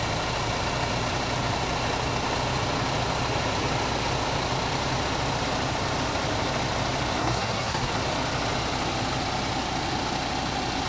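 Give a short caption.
MAN TGS truck's diesel engine idling steadily with its air-conditioning compressor engaged.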